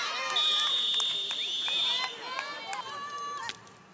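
A referee's whistle blown in one long steady blast starting about half a second in. It sounds over high-pitched women's voices shouting and cheering, which die down just before the end.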